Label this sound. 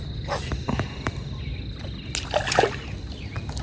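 fishing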